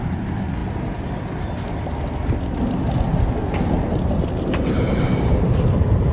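Road traffic rumbling across the bridge, growing louder toward the end, with a few faint clicks.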